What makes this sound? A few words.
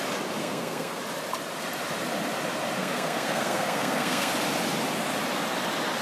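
surf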